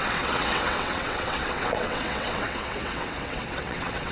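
Caldereta of beef, tomato and stock cooking in a pan on the stove, a steady hiss, with one sharp tap about two seconds in.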